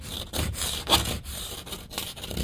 Sound effects > Human sounds and actions
The sound I heard whilst I was scraping ice from a car windscreen. I was wearing Roland in-ear microphones which gives a good stereo effect as I scrape from side to side. Zoom H1e with Roland in-ear microphones.
car, cold, frost, ice, safety, scraping, vehicle, vision, windscreen, windshield, winter